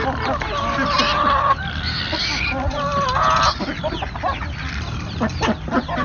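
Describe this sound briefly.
A flock of chickens and ducks clucking and calling as they crowd around scattered feed, with several longer drawn-out calls and many short taps throughout.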